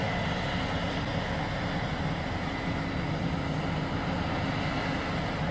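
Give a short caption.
Case IH Axial-Flow combine running under load while harvesting wheat: a steady engine and threshing-machinery hum with a rushing noise.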